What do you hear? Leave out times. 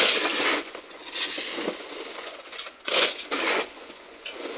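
Stone chips being shovelled and spread by hand over freshly sprayed bitumen: gravelly crunching and pattering in repeated swells.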